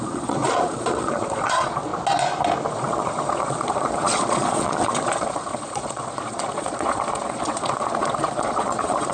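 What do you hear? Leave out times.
Stew bubbling in an aluminium pot.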